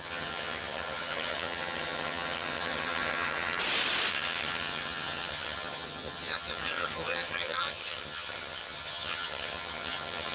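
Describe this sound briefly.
Surf breaking and washing through the shallows.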